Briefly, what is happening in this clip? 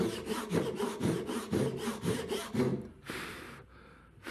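Japanese pull saw cutting across celery top pine in quick, rhythmic strokes.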